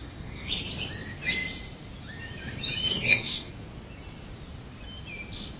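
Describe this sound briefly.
Forest songbirds singing: a string of short, high, varied phrases and chirps, coming and going with brief quiet gaps between them.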